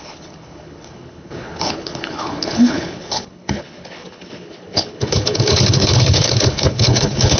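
Sewing machine stitching through bag fabric, a fast steady run of needle strokes that starts about five seconds in. Before it, quiet handling of the fabric with a few clicks.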